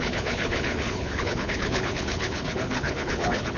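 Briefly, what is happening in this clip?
Surgical scrub brush's bristles scrubbing back and forth over soapy fingers: a faint, steady, bristly rubbing with a few short breaks.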